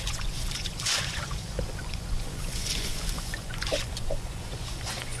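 Water lapping at a bass boat's bow over a low steady hum, broken by a few short sharp slaps. The strongest slaps come about a second in and near the end.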